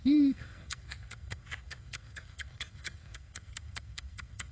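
A quick run of small wet smacking clicks, about five a second, from a man and a terrier nuzzling face to face, after a brief voiced murmur at the start.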